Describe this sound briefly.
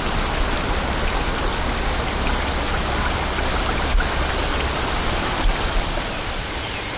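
Steady rush of flowing river water.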